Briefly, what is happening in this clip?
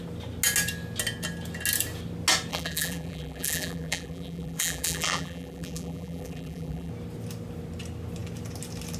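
Click-type torque wrench clicking off as engine main-cap bolts reach torque, in sharp metallic clicks, singly and in quick pairs and clusters, with the clink of the socket going onto the bolts.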